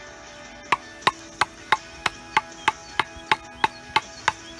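A wooden baton striking the spine of a Nieto Chamán Bushcraft knife, driving the blade across the grain through a branch: thirteen sharp, evenly spaced knocks at about three a second, starting about a second in.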